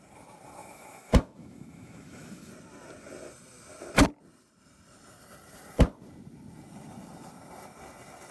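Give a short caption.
A rack of Raccoon Fireworks extra large 5-inch canister shells firing in sequence.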